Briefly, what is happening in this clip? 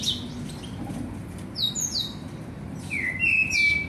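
Common blackbird singing.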